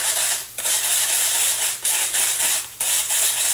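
A paintbrush mixing red acrylic paint with a dab of black on a palette to darken it: faint, steady scratching and rubbing that breaks off briefly twice.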